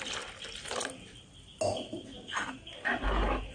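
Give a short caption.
A metal ladle stirring sambar in a metal pot.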